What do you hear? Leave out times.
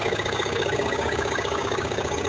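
Axminster Trade scroll saw running steadily, its blade cutting slowly through a small block of hardwood. A faint, even motor hum with rapid, regular blade-stroke chatter.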